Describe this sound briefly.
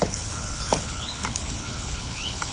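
Outdoor ambience: a steady low rumble under scattered sharp crackles and clicks.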